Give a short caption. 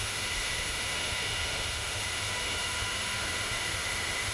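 MH-60S Sea Hawk helicopter heard from inside its cabin: a steady turbine whine over a deep rotor rumble.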